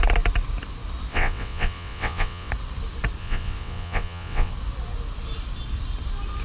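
Wind rumbling on a handheld action camera's microphone, with scattered small clicks and taps from the camera being handled.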